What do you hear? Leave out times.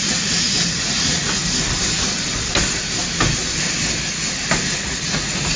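Hunslet 0-4-0 saddle tank steam locomotive Maid Marian hissing steam as it pulls away with its train.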